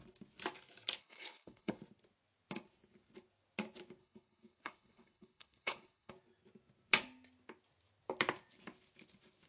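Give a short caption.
Gloved hands handling a Crown 18V cordless drill's plastic housing and pulling off the wire wrapped around it on a hard table.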